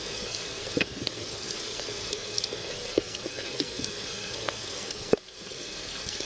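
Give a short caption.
Underwater ambience picked up by a camera in its housing: a steady watery hiss scattered with sharp clicks and crackles, broken by two brief drop-outs.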